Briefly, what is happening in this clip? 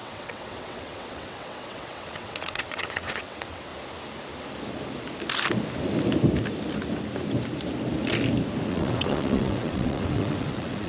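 Crinkly plastic snack sachets being handled and squeezed close to the microphone.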